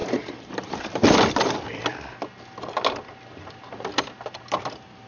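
A large metal RC monster truck being flipped back onto its wheels on gravel: a loud crunching clatter about a second in, then a few sharp knocks and rattles as it is handled.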